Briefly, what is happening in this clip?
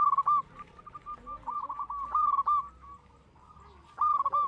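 Zebra dove (perkutut) cooing over and over.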